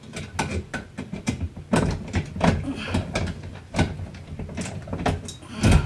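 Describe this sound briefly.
Irregular clicks, taps and scrapes of hands and a small hand tool working at a ceiling light fixture during a bulb change, coming in clusters.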